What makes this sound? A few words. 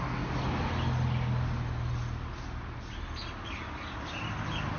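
bird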